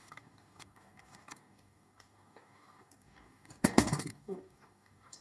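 Handling noise on a wooden workbench: scattered light clicks and taps, then one loud clatter about three and a half seconds in.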